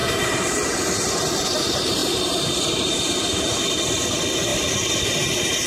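Steam locomotive Tornado, an LNER Peppercorn A1 Pacific, standing at a station platform with a steady hiss, while wind buffets the microphone.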